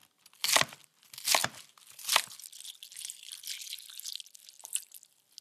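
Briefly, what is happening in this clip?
Kitchen knife chopping on a cutting board: a few slow, spaced cuts, a brief soft hiss.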